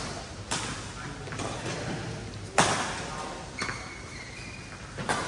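Badminton racket strings striking a shuttlecock in a rally, five sharp cracks that echo around a large hall, the loudest about two and a half seconds in.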